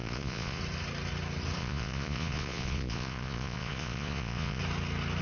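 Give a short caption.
Rotakt RO75RS 7 HP motor hoe's single-cylinder petrol engine running steadily under load while tilling.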